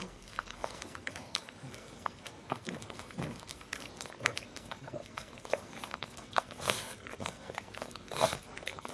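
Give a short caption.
Black pug licking and smacking its mouth: a long run of small wet clicks and smacks.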